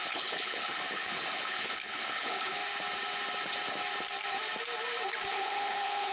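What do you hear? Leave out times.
Small sharp clicks and taps from hands working electrical wire and small tools on a bench mat, over a steady hum with a few held tones.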